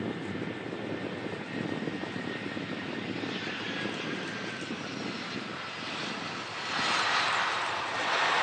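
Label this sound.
aircraft engine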